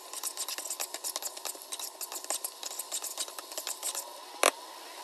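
A spatula stirring and scraping beef chunks and onion masala around a nonstick wok during sautéing: a rapid, uneven run of scrapes and clicks against the pan, which stops about four seconds in, followed by a single loud knock.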